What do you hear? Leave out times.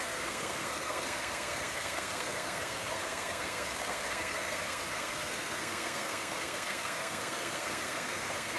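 Water rushing over a small weir in a shallow stream: a steady, even rush.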